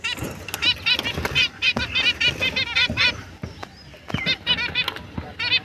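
Pet finches chirping in quick runs of short, repeated high notes, with a brief lull about four seconds in and a few light clicks.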